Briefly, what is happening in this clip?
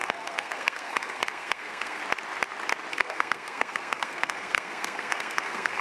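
Theatre audience applauding: dense clapping that grows fuller.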